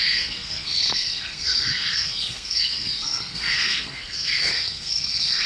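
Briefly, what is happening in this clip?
Hundreds of young quail chicks crowded together, peeping and chirping in a dense, continuous high-pitched chorus.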